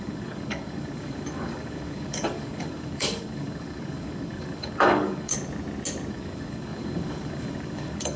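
Sharp metal clicks of a wrench on the head cap screws of an internal gear pump as they are tightened, half a dozen at uneven spacing, the loudest about five seconds in.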